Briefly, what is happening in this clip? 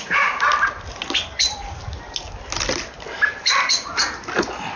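Short bird chirps and calls scattered throughout, with a few knocks and scrapes as raw beef hooves are handled on a wooden table.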